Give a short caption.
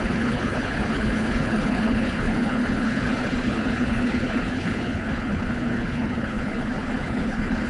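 Metro trains standing at an underground platform: a steady hum and rumble of running train equipment under the station ceiling.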